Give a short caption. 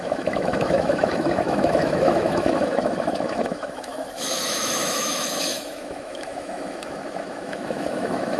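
A scuba diver breathing underwater through an open-circuit regulator.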